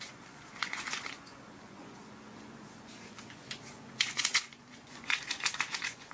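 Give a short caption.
Plastic soup-base packet crinkling and rustling in the hands in irregular bursts, with a few sharp clicks in between.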